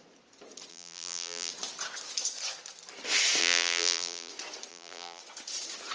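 Small dogs playing on a hard floor: rapid clicking and skittering of claws, a loud scuffle of about a second a little after halfway, and a short dog whine near the end.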